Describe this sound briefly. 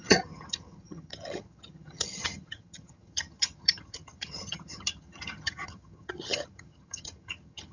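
Metal spoons clinking and scraping against glass bowls in quick, irregular taps, with chewing in between, as two people eat idli with sambar and chutney.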